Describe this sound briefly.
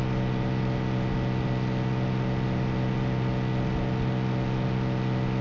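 Kitfox light aircraft's piston engine and propeller droning steadily in flight, heard from the cockpit.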